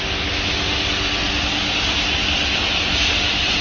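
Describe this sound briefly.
Steady mechanical hum and hiss from the workshop.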